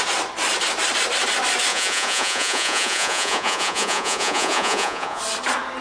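Hand sanding of the repaired rear wheel-arch lip on a Ford Escape's body, sandpaper rubbed over filler and metal in quick back-and-forth strokes, several a second. The strokes stop shortly before the end.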